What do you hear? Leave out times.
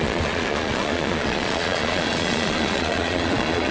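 A CSX freight train's cars rolling steadily past: a continuous rumble and clatter of steel wheels on the rails, with thin high-pitched wheel squeal running through it.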